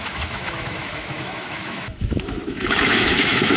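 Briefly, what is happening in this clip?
Water pouring from metal pots into a large steel tray.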